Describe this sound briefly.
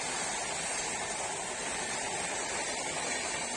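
An express train hauled by an electric locomotive passing at speed without stopping.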